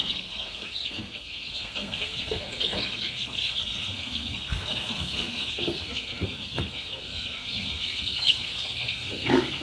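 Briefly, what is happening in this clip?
A large flock of young chickens peeping without pause, a dense chorus of overlapping high chirps.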